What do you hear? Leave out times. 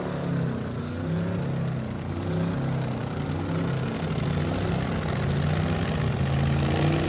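A demolition derby car's V8 engine revving hard in repeated surges.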